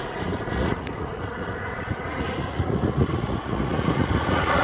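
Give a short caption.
Radio-controlled Saab 37 Viggen model jet flying passes.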